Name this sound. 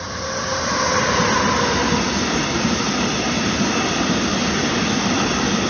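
train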